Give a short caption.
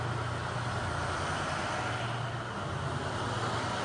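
DF200 diesel-electric freight locomotive running close by.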